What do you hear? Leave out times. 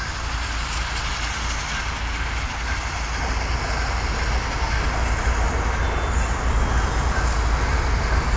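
LNER A4 class three-cylinder steam locomotive, 60019 Bittern running as 4492 Dominion of New Zealand, working hard as it accelerates from a signal check. The sound grows steadily louder as the engine approaches.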